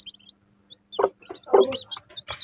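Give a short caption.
Aseel mother hen clucking in short, scattered clucks among her newly hatched chicks, which peep in thin high notes.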